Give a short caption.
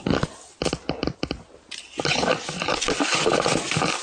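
Corn leaves and stalks rustling and crackling as someone pushes through a cornfield, brushing close past the microphone.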